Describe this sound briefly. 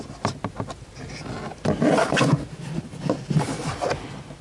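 A socket driver worked on a screw under a plastic kick panel, with irregular clicks, taps and scrapes of tool and hand on plastic.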